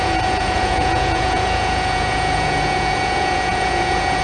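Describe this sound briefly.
Helicopter engine and rotor noise heard from on board.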